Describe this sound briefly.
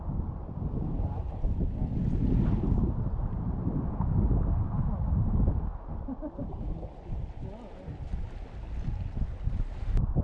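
Wind buffeting the microphone in uneven gusts, with indistinct voices of people in the background.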